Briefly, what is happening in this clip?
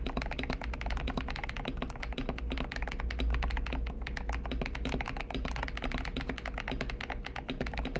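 Fast, steady typing on a KBD67 Lite mechanical keyboard with lubed Glorious Panda tactile switches, C3 stabilizers and stock case foam, under thick PBT keycaps.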